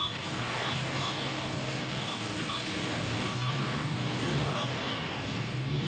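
Mobile phone keypad beeping as its keys are pressed: a dozen short beeps at uneven intervals, some in quick pairs. Street traffic noise runs underneath.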